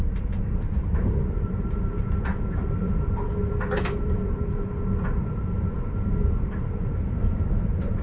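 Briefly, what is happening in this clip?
Stadler RABe 515 double-deck electric train running, heard from the driver's cab.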